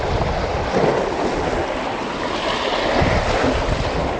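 Small waves washing and splashing against the rocks of a jetty, the wash swelling near the middle, with wind rumbling on the microphone.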